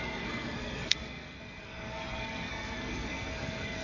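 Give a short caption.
A 128-tray rotary rack oven running while it bakes: a steady machine hum and rush of air with two steady tones.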